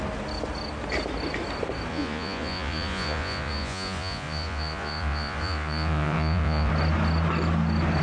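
A cricket chirping steadily, about four to five chirps a second. A low steady hum builds up over the last few seconds, with a few light knocks.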